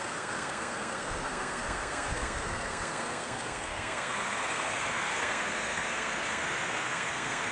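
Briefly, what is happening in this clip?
Heavy rain pouring onto a street, a steady hiss.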